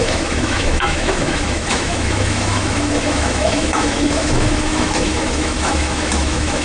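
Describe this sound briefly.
Grated cauliflower frying in oil in a metal kadhai as a spatula stirs it: a soft sizzle, broken by a few sharp scrapes and taps of the spatula against the pan.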